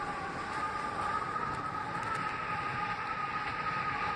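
R160B subway car running at speed, heard from inside the car: steady rumble and rail noise with a constant two-note high whine.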